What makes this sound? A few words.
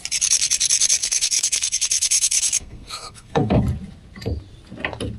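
scraping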